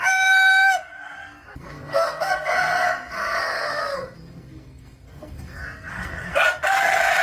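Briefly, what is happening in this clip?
Rooster crowing.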